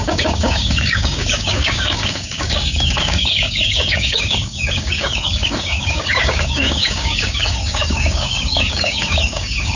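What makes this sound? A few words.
chicken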